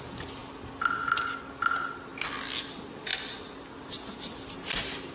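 Stage-prop katana clicking and scraping against its scabbard as the blade is worked in and out, catching where it won't go back in, with one sharp click about five seconds in.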